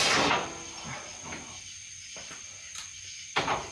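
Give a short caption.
Sharp metal clanks and knocks, a handful of separate strikes spread out over the time, as steel suspension link bars are handled and fitted into frame brackets. A steady high-pitched tone runs underneath.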